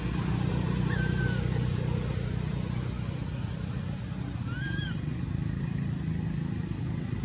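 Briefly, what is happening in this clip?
Steady outdoor ambience: a low rumble under a steady high-pitched drone.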